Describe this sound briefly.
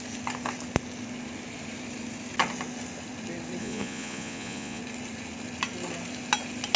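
Spaghetti and tuna sizzling in a metal pan over a high gas flame as they are stirred and tossed, a steady frying hiss with scattered clinks and scrapes of the utensil against the pan.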